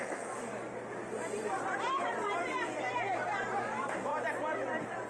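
Chatter of people talking in a busy market hall, with one voice standing out more clearly in the middle.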